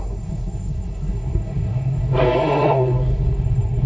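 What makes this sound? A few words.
train horn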